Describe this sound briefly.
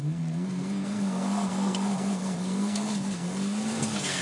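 Third-generation Honda Prelude's 2.0-litre non-VTEC four-cylinder engine running from inside the cabin while being road-tuned.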